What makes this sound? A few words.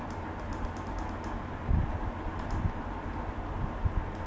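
computer keyboard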